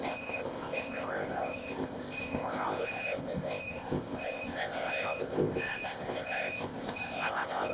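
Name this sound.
reversing alarm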